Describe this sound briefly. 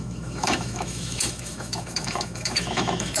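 Steel wrenches clicking and tapping against a brake line fitting as the line nut is worked off the front brake hose.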